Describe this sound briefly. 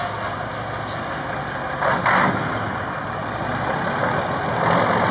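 Vintage fire truck engines running as the trucks pull out.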